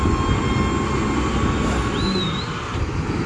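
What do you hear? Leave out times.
Rear-loader garbage truck's diesel engine running at the curb, a steady low rumble.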